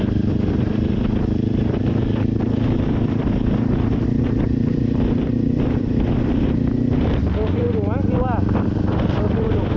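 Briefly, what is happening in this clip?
Kawasaki Ninja 400's parallel-twin engine running while the motorcycle is ridden, heard from the rider's position.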